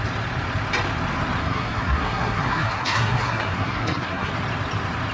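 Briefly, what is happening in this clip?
Heavy truck engine idling with a steady low hum.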